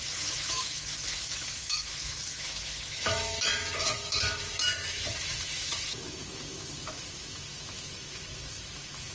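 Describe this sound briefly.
Sliced mushrooms sizzling steadily as they fry in pork lard in a black wok. A metal wok spatula scrapes and clanks against the wok in repeated spells of stir-frying.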